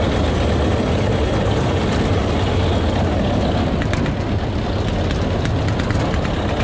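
Tractor engine running steadily with a New Holland 848 round baler working behind it, a continuous low mechanical rumble. The baler is rattling, a sign that the bale is getting close to full.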